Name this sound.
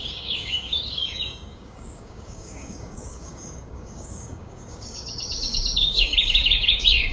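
bird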